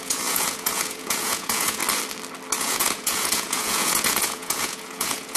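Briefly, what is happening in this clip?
High-voltage arc from a five-stage mains-frequency voltage multiplier, fed by a 14.4 kV pole transformer at half output through a 7 megohm ballast resistor.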